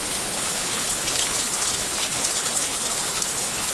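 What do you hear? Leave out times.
Steady rain falling, a dense even hiss with many individual drops tapping on a surface.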